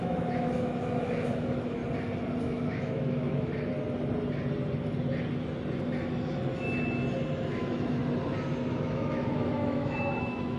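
Electric metro train of the Bangkok MRT Blue Line heard from inside the car, running with a steady hum and rumble. In the last few seconds a faint motor whine falls in pitch as the train slows into a station.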